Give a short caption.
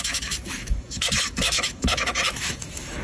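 Pen writing on paper.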